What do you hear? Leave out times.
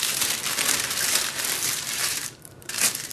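Clear plastic protective film crinkling as it is peeled back off a diamond painting canvas and bunched in the hand.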